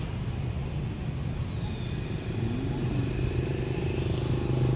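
A motor vehicle's engine running nearby, its low hum growing louder in the second half, over a thin steady high whine.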